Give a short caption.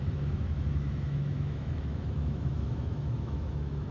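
Steady low rumble of road traffic, with a constant engine-like hum.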